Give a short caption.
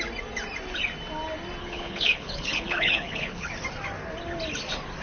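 A pair of show budgerigars chattering, with many short sharp chirps and squawks.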